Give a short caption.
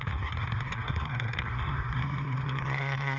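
Onboard sound of a 100cc two-stroke kart engine at racing speed, its pitch climbing as it accelerates out of corners and dropping back off the throttle into the next corner, several times over.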